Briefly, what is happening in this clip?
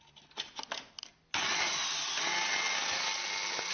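Partly disassembled Interskol angle grinder: a few clicks as it is plugged in.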